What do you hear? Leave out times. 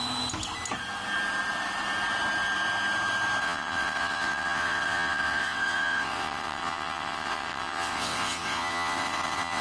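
Creality Ender 3 Pro 3D printer starting a print.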